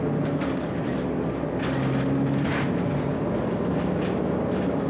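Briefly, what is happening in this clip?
Cummins ISL9 diesel engine of a 2016 Gillig Advantage low-floor bus running steadily. Irregular rattles and knocks sound throughout.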